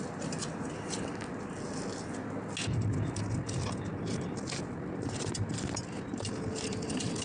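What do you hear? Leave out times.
Cotton thread being pulled and unwound off a crisp fried stuffed bitter gourd over a steel plate: faint rustling with scattered light ticks and crackles.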